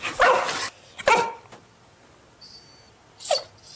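A dog barking: two loud barks in the first second and a half, then one more short bark near the end.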